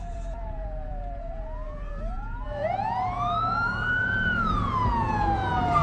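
Fire-engine sirens wailing: several slow rising-and-falling tones overlap, with a low rumble beneath, and they grow louder from about two and a half seconds in.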